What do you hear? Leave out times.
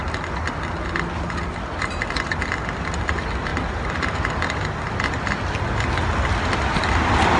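Outdoor background noise.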